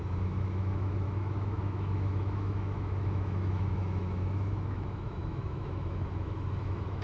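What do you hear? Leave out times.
Komatsu hydraulic excavator's diesel engine running steadily, working harder in two stretches as the hydraulics load it.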